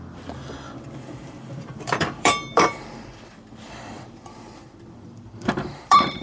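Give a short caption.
Metal clicks and clinks as an aluminium moka pot and an enamel camp mug are handled on the stove.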